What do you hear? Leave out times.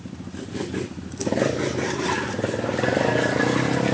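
Quad ATV engine running low.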